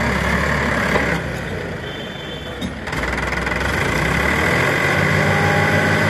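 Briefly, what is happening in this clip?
Sonalika diesel tractor engine running while its hydraulics tip up the loaded trailer to dump the soil.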